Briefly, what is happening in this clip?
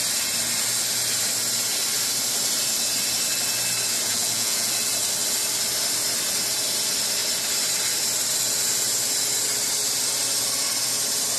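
WoodMizer LX250 band sawmill with an electric motor running with a steady hum.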